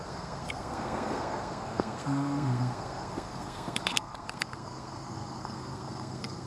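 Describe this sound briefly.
Crickets chirping steadily in a pulsing rhythm over a low hum.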